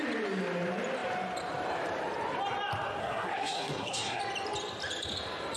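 Basketball arena sound in a large hall: a steady crowd murmur with voices calling out and a few sharp ball bounces on the court.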